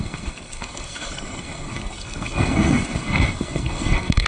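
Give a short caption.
Hooked brown trout splashing at the water's surface beside a landing net, in uneven bursts.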